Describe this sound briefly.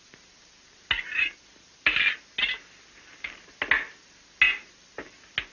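Metal spoons clinking and scraping against tin plates in a string of short, irregular strokes as people eat.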